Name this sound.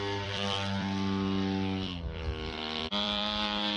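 model airplane engine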